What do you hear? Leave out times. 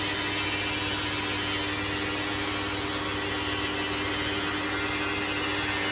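Manual metal lathe running steadily while a tool turns a billet aluminium part, with a constant motor and gear hum.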